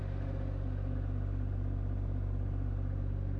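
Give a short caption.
JCB 8018 mini excavator's diesel engine running steadily.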